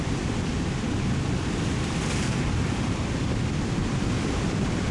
Soundscapes > Nature
waves move pebbles - montana de oro- 01.02.24
Waves roar in the distance and break against the shore, caressing pebbles of shale. Montaña de Oro, California Recorded with Zoom H6 xy or ms mic I don't remember which
field-recording, ocean, pebbles, waves